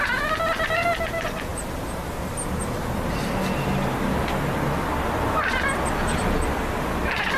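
Maine Coon cat chattering and meowing at birds. A stuttering, pitched call broken into rapid pulses lasts over a second at the start, followed by two short meows near the end.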